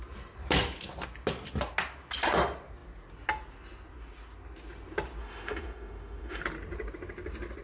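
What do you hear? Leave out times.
Steel knife blade scraping over a Triumph Bonneville's aluminium engine side cover, with irregular scraping strokes broken by sharp metallic clinks and knocks of the tool against the cover and the bench, several of them loud.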